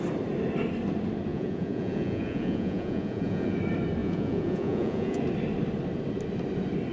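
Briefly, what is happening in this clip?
A CSX double-stack intermodal freight train passing close by: a loud, steady rumble of wheels on rail.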